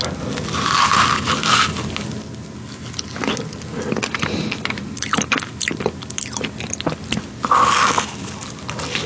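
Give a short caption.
Close-miked biting and chewing of a fresh-cream strawberry sandwich: soft bread and cream with wet, crunchy fruit bites.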